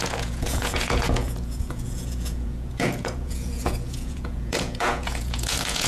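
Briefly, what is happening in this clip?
Blue-dyed NEXO gym chalk block halves crumbling and crunching, in irregular crackly bursts with sharp snaps and an occasional clink.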